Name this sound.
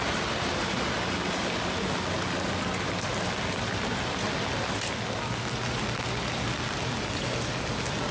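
rain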